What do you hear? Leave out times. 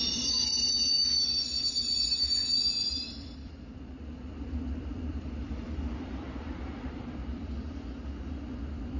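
London Underground S Stock electric train running into a platform and braking to a stop. A faint falling whine and rumble as it slows.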